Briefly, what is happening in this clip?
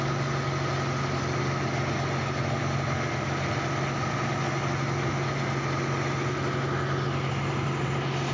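Fishing boat's engine running steadily, a constant low hum that keeps the same pace throughout.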